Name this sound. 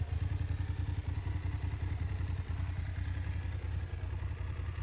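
motorcycle engine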